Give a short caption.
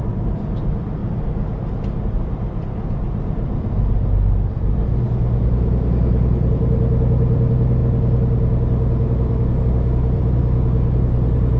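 Scania P410 truck's diesel engine running steadily under road noise, heard inside the cab.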